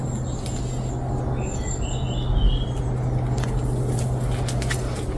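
A few faint bird chirps, mostly about two seconds in, over a steady low hum, with a few sharp clicks near the end.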